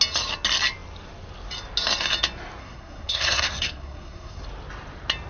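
Ingredients dropped by hand into a hot cast-iron pot of simmering red wine reduction: four short hissing bursts as the chanterelles, bay leaf and star anise go in, over a steady low hum.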